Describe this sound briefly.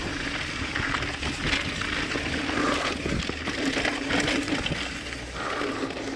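Mountain bike rolling down a rocky dirt singletrack: tyres crunching over loose gravel and stones, with the bike rattling and knocking over bumps. A low rumble of wind on the microphone runs under it.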